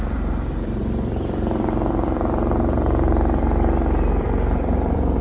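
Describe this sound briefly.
Helicopter flying overhead: a steady drone of rotor and engine that grows louder as it comes nearer.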